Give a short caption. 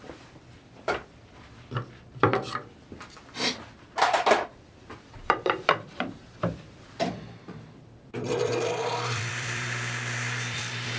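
Knocks, clicks and scraping of wood being handled on a table-saw crosscut sled while a wooden hand-screw clamp and stop block are set.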